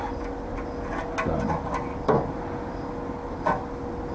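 A few sharp metallic clicks and knocks of tools being handled on a steel workbench, the loudest about halfway through, over a faint steady hum.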